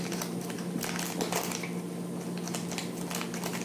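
Small plastic-handled children's scissors snipping into a crinkly plastic blind bag, with the bag rustling in the hands: a scatter of light snips and crinkles.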